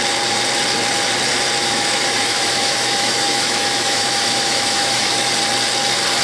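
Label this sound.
metal lathe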